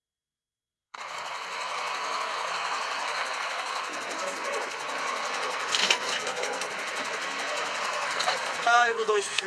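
Truck's diesel engine running steadily with a fast, even knock, starting about half a second in. A man's voice comes in near the end.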